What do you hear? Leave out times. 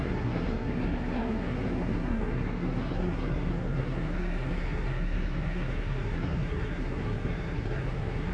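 Car engine idling steadily, heard from inside the cabin.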